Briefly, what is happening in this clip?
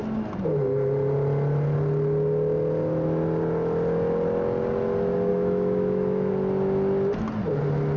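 Audi A2's swapped-in 1.6 MPI petrol engine, heard from inside the cabin, pulling through the gears with its note slowly rising.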